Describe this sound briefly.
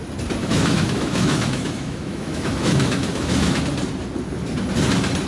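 Autorack freight cars rolling past close by.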